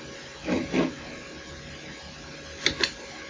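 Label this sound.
console keys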